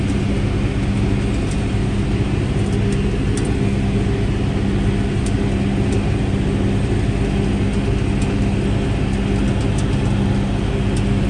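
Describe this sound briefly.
John Deere tractor engine running at a steady speed under load while mowing hay, heard from inside the cab as an even, unbroken drone.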